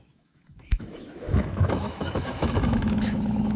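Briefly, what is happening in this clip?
Knocks and thumps of gear against an aluminium boat hull, with two loud rushes of noise.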